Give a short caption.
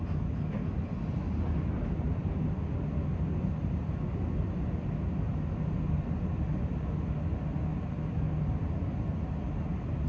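JNR 201 series armature chopper control heard from the car floor right above the equipment: a loud electric whine of several steady high tones, with a lower tone sliding down in pitch as the train slows.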